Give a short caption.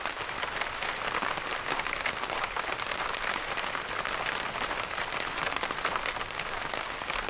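Light rain falling on an umbrella overhead: a steady, dense patter of many small drop hits.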